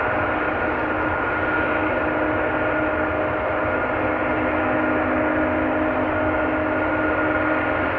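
Boeing 737-500's CFM56-3 turbofan engines running at taxi power: a steady jet whine of a few held tones over a rushing hiss.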